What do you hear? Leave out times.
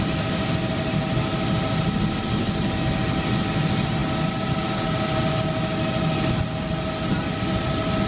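Helicopter in flight heard from inside the cabin: a loud, steady engine and rotor drone with a constant high whine over it.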